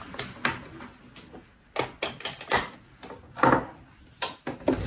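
Irregular clicks and knocks of a power cord and plug being handled and plugged in, about a dozen sharp taps spread unevenly over several seconds.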